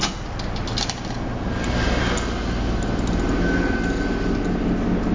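Heavy steel chain links clinking and rattling as the chain is pulled through and wrapped around the tool, over a steady low mechanical hum that grows more even from about one and a half seconds in.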